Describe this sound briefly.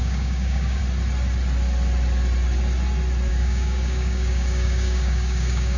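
Hitachi ZX110 excavator's diesel engine running steadily with a deep hum, a faint whine coming and going, and about four sharp knocks.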